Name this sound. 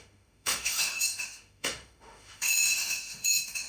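shoe rack parts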